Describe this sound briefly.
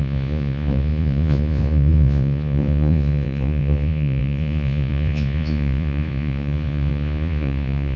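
Tram rolling along its rails: a steady low rumble of wheels and running gear.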